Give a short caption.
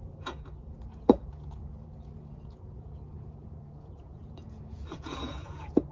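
Tableware being handled at a meal: brief rustling and two sharp clinks.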